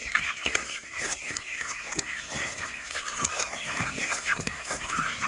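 A flock of chickens in chicken tractors calling: a steady stream of many short, overlapping clucks and peeps.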